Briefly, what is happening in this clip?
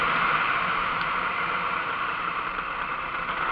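Kawasaki KMX 125's two-stroke single-cylinder engine running under way.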